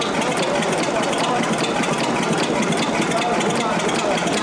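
Tandem double-acting engine, a Snow-type patent model, running steadily with an even, rapid mechanical clatter.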